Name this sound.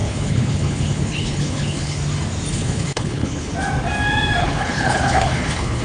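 rooster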